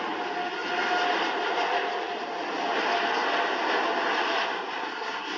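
Boeing 787-8 Dreamliner's jet engines roaring steadily as the airliner rolls down the runway at speed, with a faint steady whine riding over the roar.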